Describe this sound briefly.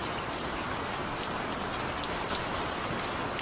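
Steady rain falling: an even rushing wash of rain with the odd sharper drop tick scattered through it.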